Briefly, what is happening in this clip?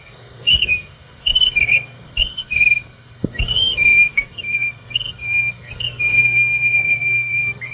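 Whistled bird calls.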